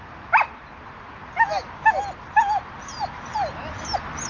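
A dog gives two sharp barks, then a quick run of short, high whining yelps, about three a second.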